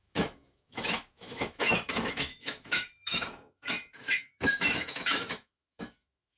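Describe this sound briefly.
Scrap steel offcuts clattering and clinking against each other as they are rummaged through in a plastic bin.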